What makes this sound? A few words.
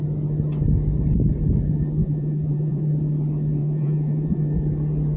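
wind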